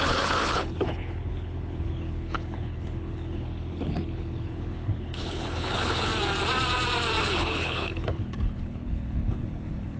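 Cordless drill driving into the foam-backed upholstered interior panel. It runs in two bursts, one at the very start and one about five and a half seconds in, with its motor pitch bending as it speeds up and bogs under load. A steady low hum runs underneath.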